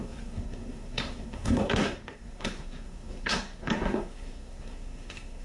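Plastic spring clamp being handled on a plastic cutting board: a handful of short, scattered clicks and knocks with quiet between.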